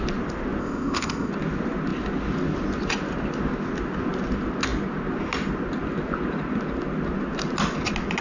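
Tweezers and a thin pry tool working under an M1 MacBook Air's shift keycap to free its clips and metal bar: faint, scattered small clicks and ticks, with two sharper clicks a little past halfway and about three-quarters in.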